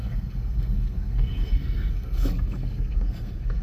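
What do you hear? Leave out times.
Steady low rumble of a parked car idling, heard inside the cabin, with faint small clicks and mouth sounds of people chewing fried chicken.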